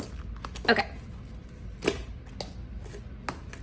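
A few scattered, sharp clicks of loose coins and a wallet being handled on a desk, as spilled change settles and is moved about.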